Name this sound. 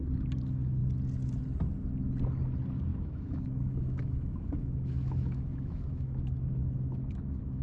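boat motor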